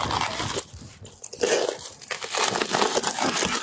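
Shattered sunroof glass of a 2023 Range Rover crunching and crackling as it is pulled and torn away by hand, with a short lull about a second in.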